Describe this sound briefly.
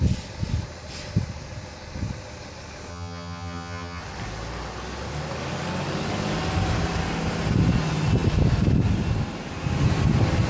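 Truck diesel engine, a Cummins ISC 8.3-litre turbo six, running and revving up and down with a high turbo whistle that rises, holds and falls away.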